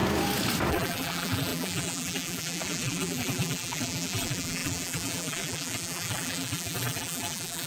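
Heavy rain pouring onto flooded ground and puddles: a steady hiss of drops splashing on water. Two brief loud bumps come about half a second and half a second in.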